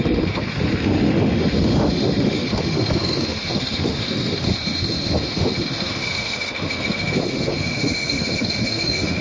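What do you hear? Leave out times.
The small gas motor of a motorized bicycle running as the bike is ridden, with a steady high whine.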